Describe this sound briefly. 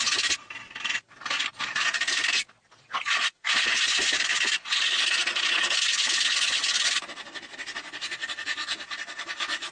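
Sandpaper rubbed back and forth in quick strokes along a wet, rusty steel sword blade, a dense scratchy rasp.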